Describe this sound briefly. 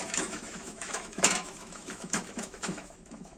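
Clicking and rattling of cables and plastic connectors being tugged loose inside a steel PC case, in an irregular string of small knocks.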